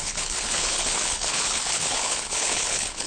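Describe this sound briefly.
Clear plastic packaging bag crinkling and rustling as hands open it and handle the item inside.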